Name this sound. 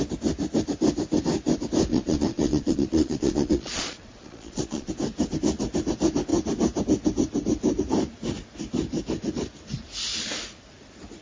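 pencil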